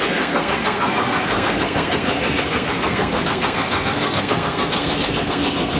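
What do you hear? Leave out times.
A train on the move: steady running noise with a low hum that fades and returns.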